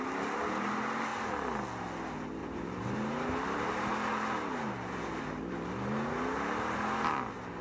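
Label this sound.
truck burnout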